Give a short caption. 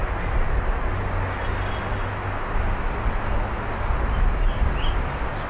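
Outdoor ambience: a steady low rumble with hiss from wind and distant city traffic, and a couple of faint high chirps.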